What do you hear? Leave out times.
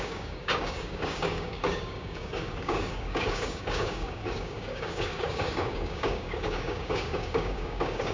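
Passenger coaches rolling across a steel girder bridge, wheels clicking rapidly over the rail joints and growing louder.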